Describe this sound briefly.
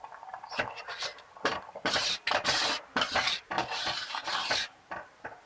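Metal ladle stirring thickened milk in a metal pot, scraping and clinking against the pot's sides and bottom.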